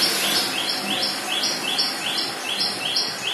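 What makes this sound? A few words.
chirping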